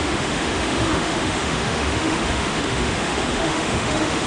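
Steady rushing noise, even throughout, with no distinct events or pitched hum.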